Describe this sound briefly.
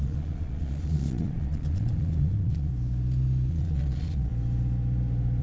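BMW M3's S65 V8 heard from inside the cabin.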